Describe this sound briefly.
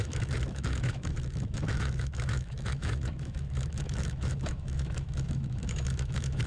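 Road bicycle rattling and juddering over cobblestones: a constant low rumble with fast, unbroken rattling.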